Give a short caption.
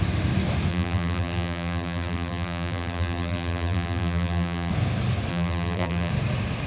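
Small dog playing with a plush toy right against the phone: a steady low rumble of fur and toy rubbing on the microphone.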